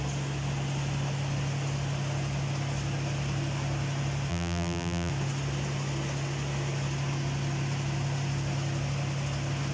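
40-litre planetary mixer's electric motor running steadily with a constant hum, on a test run after its motor bearings have been replaced.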